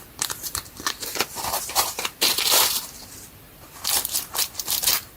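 Thin paper temporary-tattoo sheet crinkling as it is handled and laid down, in two bouts of rustling and small sharp crackles, the second starting about four seconds in.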